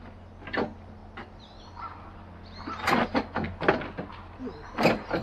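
Folding table's metal leg frames being folded down against its plastic top: separate knocks and clacks, one about half a second in and a quick cluster from the middle to near the end.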